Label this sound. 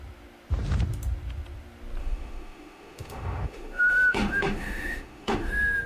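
whistling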